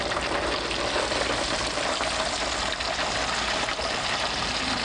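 A large pot of oil heated to 350 degrees sizzling and bubbling steadily as a whole deep-fried turkey is lifted out of it on a hook.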